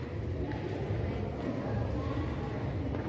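Indistinct background voices of a crowd in a large indoor hall, a steady murmur with no close speaker.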